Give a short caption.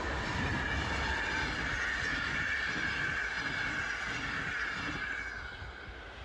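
PKP Intercity passenger train passing at speed: a steady noise of wheels running on the rails.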